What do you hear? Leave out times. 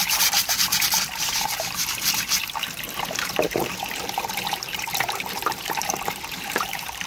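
A small plastic toothbrush scrubbing dirt off a rough quartz crystal in rapid scratchy strokes that come in bursts, with creek water trickling.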